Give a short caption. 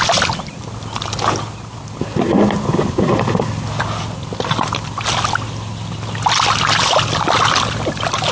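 Rubber boots tramping and stamping through a shallow mud puddle, with irregular sloshes, splashes and squelches of watery mud at each step.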